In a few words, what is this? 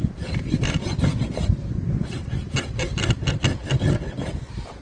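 hoof rasp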